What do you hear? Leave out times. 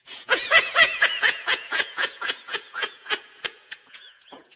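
High-pitched giggling laughter in quick repeated ha-ha pulses, in two runs.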